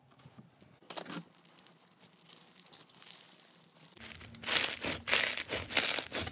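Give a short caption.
Hands squeezing, stretching and kneading slime, making sticky crackling, popping and tearing sounds.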